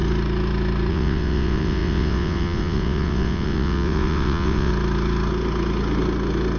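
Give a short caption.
Drain-jetting machine's engine and high-pressure pump running steadily under load.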